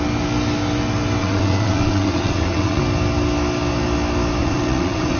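Outdoor heat pump unit running through a defrost cycle: the compressor hums steadily, with several fixed tones over a low rumble.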